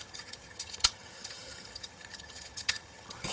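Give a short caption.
Handling noise of a ribbon spool being turned and fiddled with in the hands.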